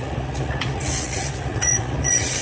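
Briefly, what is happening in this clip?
The small electric motor and propeller of a homemade egg-crate biplane buzz steadily as it flies around a small room.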